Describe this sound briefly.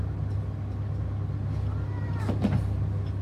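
A steady low hum of room noise.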